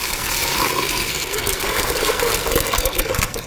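Water being poured steadily from a plastic pitcher into a large plastic container, splashing as it fills; the pour tails off a little before the end.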